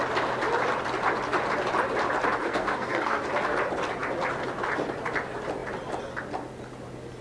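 Audience applauding, a dense patter of many hands clapping that thins out and dies away near the end, over a steady low hum.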